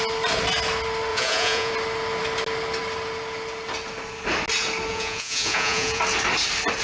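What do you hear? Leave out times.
Olimpia Chiodatrici T30 hydraulic pallet nailing machine and its roller conveyor line running.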